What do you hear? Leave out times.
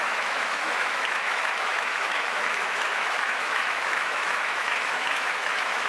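Large audience applauding steadily and without a break.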